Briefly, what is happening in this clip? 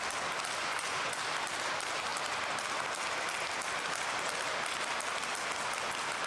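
Speedball rackets striking tethered balls in rapid succession, a steady, dense clatter of hits echoing in the sports hall.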